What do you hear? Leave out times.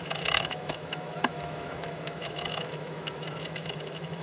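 Bench chisel paring the sockets of a wooden dovetail pin board by hand: irregular scraping and slicing with small clicks, taking fine shavings to make the joint fit better. A steady low hum runs underneath.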